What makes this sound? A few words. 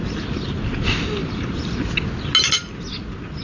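cutlery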